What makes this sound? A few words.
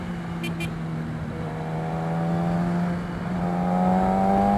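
motorcycle engine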